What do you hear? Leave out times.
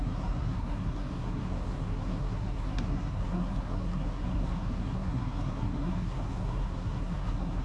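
Tractor-trailer's diesel engine and road noise at a steady cruise: a constant low drone that does not change.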